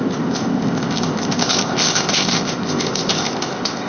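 Foil wrapper of a trading-card booster pack crinkling and crackling in the hands as it is picked up and handled, the crackles irregular and getting louder from about one and a half seconds in.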